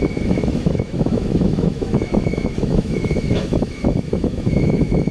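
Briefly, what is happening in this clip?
Steady rumble and travel noise of a moving vehicle.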